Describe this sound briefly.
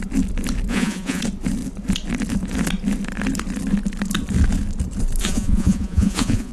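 The bristles of a small lash-and-brow brush are stroked and scratched quickly over the metal mesh grille of a Blue condenser microphone, giving a dense run of rapid, scratchy clicks.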